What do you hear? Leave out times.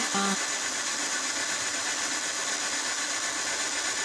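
Portable boring machine's rotating boring bar cutting metal as it reams out a worn kingpin/joint bore in a Case 150MX tractor's front axle, giving a steady, even machining noise from the motor and cutter.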